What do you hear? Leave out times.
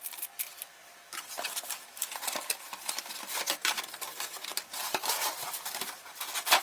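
A cardboard box being handled and things moved about inside it: rustling and scraping with many small clicks and knocks.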